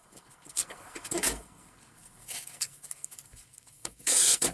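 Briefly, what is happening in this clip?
Work on plastic wiring duct in a steel electrical enclosure.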